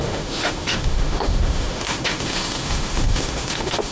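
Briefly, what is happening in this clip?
Metal skewers of raw meat clicking and clinking as they are set down across a brick grill over charcoal, in scattered short knocks.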